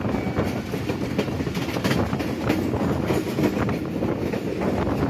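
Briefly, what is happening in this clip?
A Pakistan Railways passenger train running along the line, heard from on board: a steady noise of wheels on the rails with a continuous clickety-clack over the rail joints.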